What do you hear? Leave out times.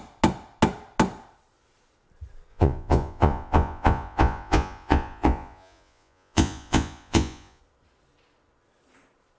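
Rubber mallet striking an ambrosia maple floating shelf through a folded towel, tapping it home onto its wall bracket.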